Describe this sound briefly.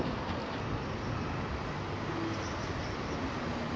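City street traffic.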